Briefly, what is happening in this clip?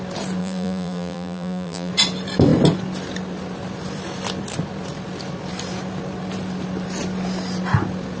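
Small clicks and taps of fingers picking rice and vegetables off a plate during eating by hand, over a faint steady hum.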